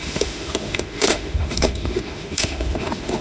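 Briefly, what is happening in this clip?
Toy cars being handled and dropped into water: scattered clicks and splashes.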